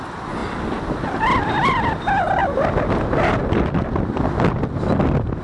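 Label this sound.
traffic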